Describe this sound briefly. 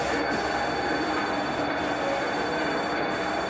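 Airless paint sprayer spraying primer onto a metal roof.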